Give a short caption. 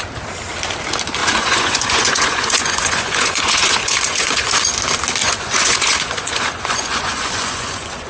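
Plastic bag of dry cat food crinkling as it is handled.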